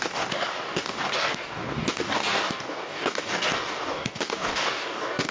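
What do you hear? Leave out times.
Vittali Supremo 25-shot firework barrage cake firing.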